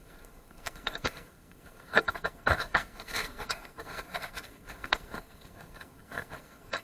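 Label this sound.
footsteps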